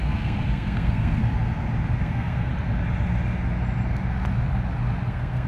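Steady road traffic noise: cars running along a city street, with a constant low rumble.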